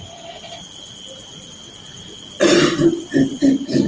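A person coughing: one hard cough about two-thirds of the way in, followed by a few shorter coughs.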